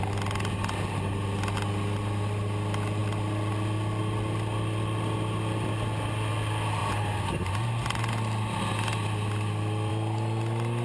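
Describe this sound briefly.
BMW K1300R's inline-four engine heard from the rider's seat.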